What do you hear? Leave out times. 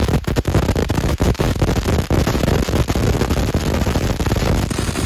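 Consumer ground firework fountain burning: a steady rush of spraying sparks full of crackling pops.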